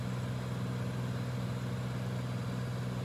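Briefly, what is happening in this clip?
Lancair Columbia 300's six-cylinder Continental piston engine and propeller running at a steady speed, a loud, unchanging low drone.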